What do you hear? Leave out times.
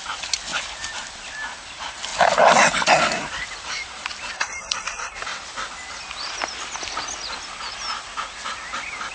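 Dogs vocalizing as they play together, sound coming in irregular bursts.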